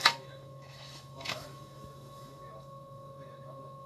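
Clear plastic food-storage containers being handled: a quick run of sharp clicks and knocks at the start and one more knock about one and a half seconds in, over a steady hum.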